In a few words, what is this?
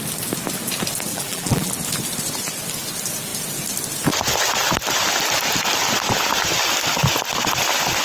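rain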